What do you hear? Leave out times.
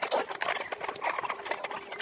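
Close-miked eating sounds: chewing and lip smacking, a continual run of irregular wet mouth clicks.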